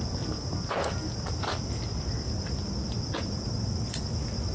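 Scissors snipping through sage stems, four short sharp snips with the first the loudest, over a steady high-pitched chirring of insects.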